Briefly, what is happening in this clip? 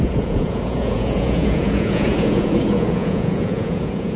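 Road traffic passing close by.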